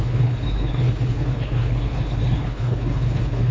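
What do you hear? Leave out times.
Aquarium air pump running, a steady low electric hum with a faint rumble.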